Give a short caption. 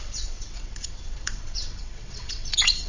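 Caged lovebirds chirping: short, high-pitched chirps repeated irregularly, with scattered sharp clicks.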